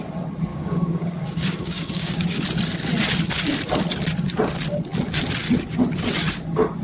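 Metallic bronzing foil sheet being peeled off a heat-pressed shirt print, crinkling and crackling irregularly, with louder swells about halfway through and near the end, over a steady low hum.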